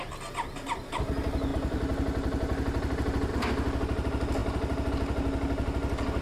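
Honda sport motorcycle started from cold: a few clicks, then the engine catches about half a second in and settles into a steady idle.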